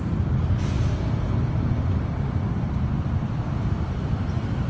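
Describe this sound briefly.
Steady city road traffic: a continuous rumble of vehicle engines and tyres.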